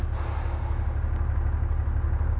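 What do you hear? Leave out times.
Loaded dump truck's diesel engine running with a steady low throb.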